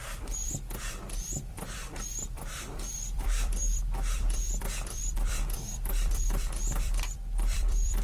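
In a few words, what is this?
blood pressure bulb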